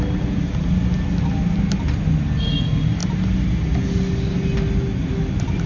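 A few light clicks of control-panel buttons being pressed on a laser printer, over a steady low rumble. There is a short high beep about two and a half seconds in.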